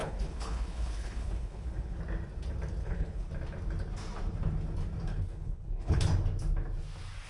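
Morris Vermaport passenger lift: the car's stainless-steel sliding doors closing over a steady low hum, then a louder clunk and low rumble about six seconds in as the lift starts to move.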